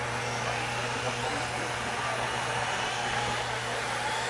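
Radio-controlled dirt-oval race cars running laps, a steady whirring noise of their motors and tyres with a constant low hum under it.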